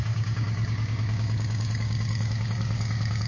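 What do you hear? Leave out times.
1967 Dodge Charger's 383 big-block V8 running loud and steady on its first start after sitting for years.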